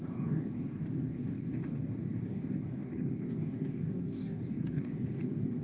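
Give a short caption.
Steady low rumble of a jet airliner's engines and airflow, heard from inside the passenger cabin during the final approach to landing.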